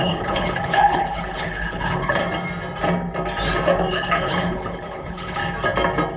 Kaimynai, Lithuania, sound sculpture
metallic wind/sound sulpture not so far from the beach
Alytaus apskritis, Lietuva, 13 June 2019, ~14:00